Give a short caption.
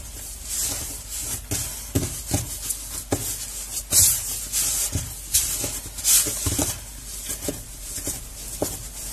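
Semolina bread dough being kneaded by hand on a floured tiled worktop: soft, irregular thuds and rubbing as the dough is pushed, folded and pressed down.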